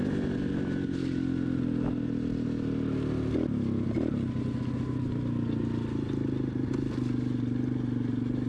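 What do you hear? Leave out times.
Single-cylinder 125cc KXD dirt bike engine under way.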